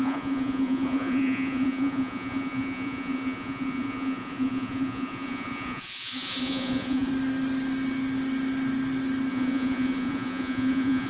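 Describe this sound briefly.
Yawei 24-cavity PET preform injection moulding machine running through its cycle.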